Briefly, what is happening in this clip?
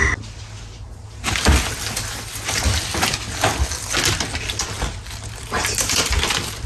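Brown kraft wrapping paper crinkling and rustling in irregular crackly bursts, with lily stems and leaves rustling as the bouquet is handled and unwrapped.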